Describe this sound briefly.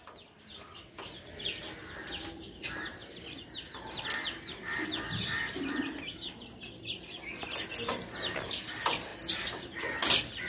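Chickens clucking, mixed with scattered sharp clicks and clinks from the dog's metal chain.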